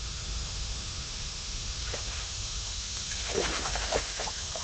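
Stream current running steadily over riffles, with a hooked fallfish splashing at the surface a few times about three and a half seconds in.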